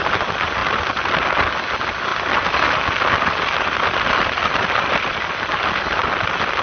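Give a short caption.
Wind rushing in through the open window of a moving JNR 185 series train, buffeting the phone's microphone over the train's running noise.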